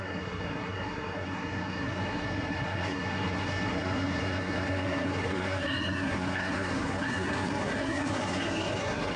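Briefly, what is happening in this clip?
BNSF freight train's diesel locomotives approaching.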